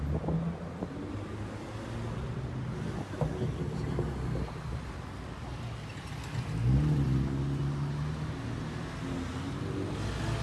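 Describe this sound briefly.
Car engines in passing street traffic.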